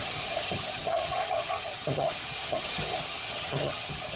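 Chopped onions sizzling in hot oil in a non-stick frying pan, with a wooden spatula stirring and scraping through them in irregular strokes as they are sautéed soft.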